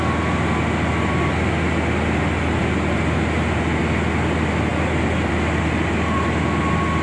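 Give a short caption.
A plane's engine and propeller droning steadily, heard from inside the cabin, with a deep hum and an even roar that does not change.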